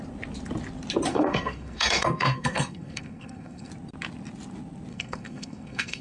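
Sounds of a meal at the table: a cluster of short crackles and clicks about one and a half to two and a half seconds in, then sparse light clicks of dishes and cutlery.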